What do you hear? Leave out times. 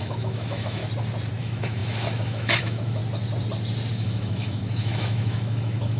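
Chickens clucking and small birds chirping over a steady low hum.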